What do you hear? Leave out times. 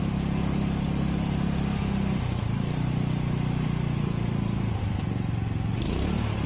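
Portable fire pump engine running loudly and steadily.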